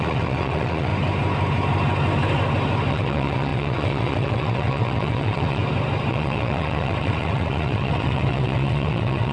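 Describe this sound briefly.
Diesel-hauled passenger train rolling slowly past the platform, with a steady low engine drone.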